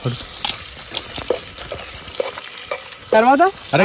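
Oil sizzling in a metal pot over a wood fire, with a few sharp clicks of a metal spoon against the pot as it is stirred. A voice comes in near the end.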